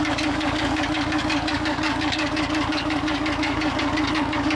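Tractor diesel engine running steadily while it powers a tubewell pump through its PTO shaft. It makes a rapid, regular clatter over a steady hum.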